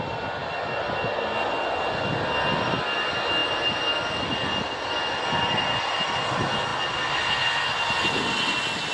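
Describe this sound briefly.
Jet airliner's engines as it passes close by.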